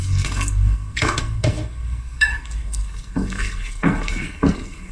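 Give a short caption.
Wire whisk beating a thick flour-and-water batter in a glass bowl, giving irregular wet strokes and clicks of the wires against the glass.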